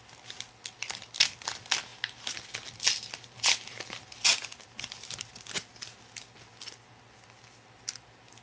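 Tape being pulled loose and packaging crinkling as a taped-up coin package is opened by hand: a quick run of sharp crackles and rips for about six seconds, then only a few scattered ones.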